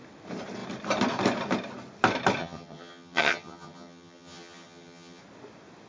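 Wooden spatula stirring and scraping chopped vegetables and meat around a nonstick frying pan, followed by two sharp knocks about a second apart.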